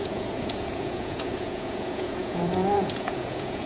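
Fresh egg noodles deep-frying in a pot of hot oil: a steady, soft sizzle with a few small pops.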